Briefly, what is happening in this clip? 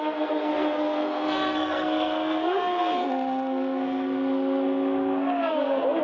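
Historic race car engines at full throttle.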